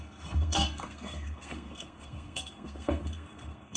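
Pizza dough being kneaded by hand in a stainless steel bowl: a few separate slaps and knocks of the dough and hand against the metal bowl, the loudest about a second in.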